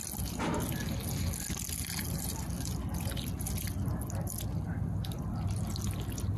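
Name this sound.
water tap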